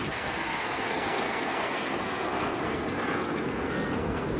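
Jet engine noise from a formation of nine BAE Hawk T1 jets flying overhead: a loud, steady rushing sound.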